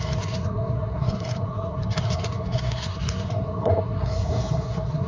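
Salt shaken from a cardboard salt canister onto eggs in a glass dish, in several short shakes, over a steady low hum. A single sharp knock comes about three and a half seconds in.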